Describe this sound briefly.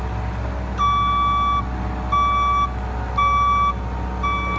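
2013 Volvo MC95C skid steer reversing.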